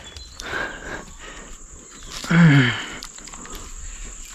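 Steady high-pitched drone of insects in the jungle. About two and a half seconds in, a man makes one short voiced sound that falls in pitch, and faint light clicks of rustling are scattered through.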